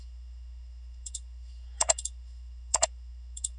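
Computer mouse clicking: a faint click or two, and two loud quick double clicks about a second apart, over a faint steady low hum.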